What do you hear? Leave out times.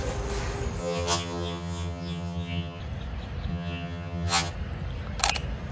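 Camera shutter clicking several times.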